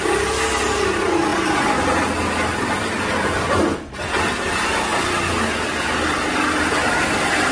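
Corded drill running a hole saw through the sheet-metal front fender of a Lexus LX470: a loud, steady grinding whir that stops briefly about four seconds in, then starts again.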